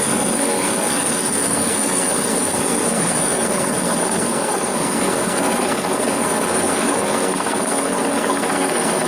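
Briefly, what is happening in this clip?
Large single-rotor lifting helicopter hovering close overhead with a long cable slung beneath it, its rotor and engine running at a steady, loud level, with a steady high whine on top.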